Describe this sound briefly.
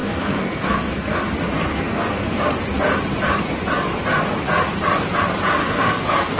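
Lionel O gauge Reading steam locomotive running around three-rail track: its RailSounds give a steady, rhythmic steam chuff with hiss over the running noise of the train. It grows louder.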